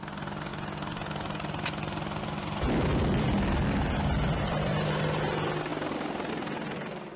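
A loud, steady rushing noise with a low hum under it, getting louder about two and a half seconds in and fading near the end.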